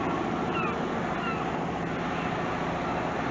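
Steady outdoor background noise, wind on the microphone with a faint low steady hum under it, and a few short falling chirps scattered through.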